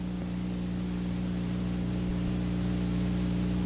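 Steady electrical hum, a few low tones held without change, under an even hiss: the background noise of an old black-and-white film soundtrack, with no other sound over it.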